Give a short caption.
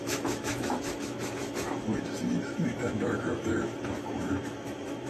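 A stiff 2-inch chip brush scrubbing oil paint across a canvas in rapid back-and-forth strokes, blending the sky.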